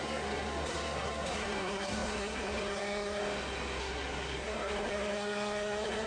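Audi TT RS's turbocharged five-cylinder engine pulling hard under acceleration, its pitch climbing steadily, dropping away for about a second midway, then climbing again.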